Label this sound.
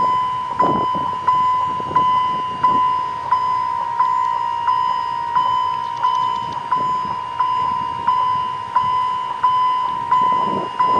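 crossing bell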